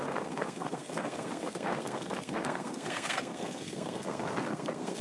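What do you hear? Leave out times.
Mountain bike riding over a rough dirt trail, heard from a handlebar-mounted camera: a loud, steady rush of wind on the microphone and tyre rumble, with scattered rattles and clicks from the bike over stones.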